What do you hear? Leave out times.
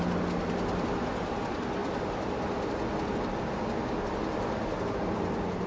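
Steady engine drone with a low hum that shifts in pitch a few times, the running sound for a toy boat moving on the water.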